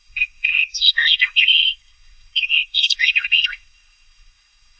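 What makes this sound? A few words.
bird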